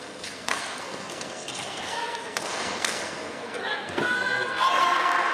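Echoing sports-hall sound between badminton rallies: scattered thumps and taps, with voices and a raised call near the end.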